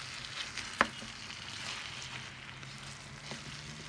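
Kefta (seasoned ground-meat) filling sizzling in a large frying pan while a wooden spatula stirs and scrapes through it, as the juices cook off. There is one sharp knock about a second in.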